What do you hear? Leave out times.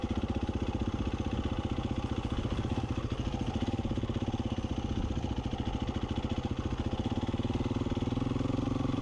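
Husqvarna FE350 enduro bike's single-cylinder four-stroke engine running on the move, its pitch dropping and rising a few times as the rider works the throttle and gears.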